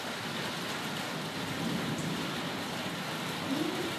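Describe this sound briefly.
Steady rain during a night thunderstorm, with scattered sharp drips striking nearby surfaces and low rumbles of thunder at times.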